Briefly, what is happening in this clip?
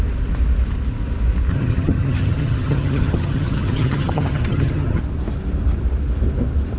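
Lastochka ES2G electric train running at speed, heard from inside the carriage: a steady low rumble of wheels on the track.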